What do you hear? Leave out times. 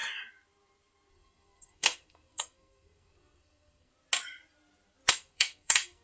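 Replica steel sword being handled and flexed against a hand: a series of about nine short, sharp clicks and knocks.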